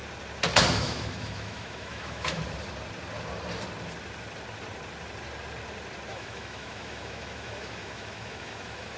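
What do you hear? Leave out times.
Mack front-loader garbage truck idling, with a series of loud bangs and clatters as bulk items go into a blue curbside container.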